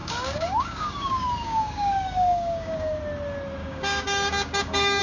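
A siren sweeps up in pitch and then winds slowly down over about three seconds. From about three and a half seconds in, a truck's multi-tone telolet horn sounds a quick run of short notes with brief gaps between them.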